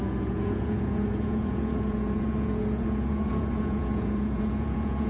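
Massey Ferguson 1532 compact tractor's diesel engine running steadily at a fixed working speed, powering a Land Pride rotary cutter (bush hog) mowing thick brush.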